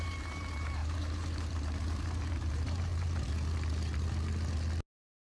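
Formula Offroad buggy's engine running with a loud, steady low drone as the car climbs a steep dirt hill; the sound cuts off abruptly about five seconds in.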